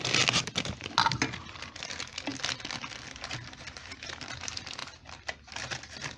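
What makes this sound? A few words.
plastic bag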